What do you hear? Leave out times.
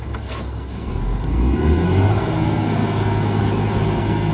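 Rear-loading garbage truck's diesel engine idling.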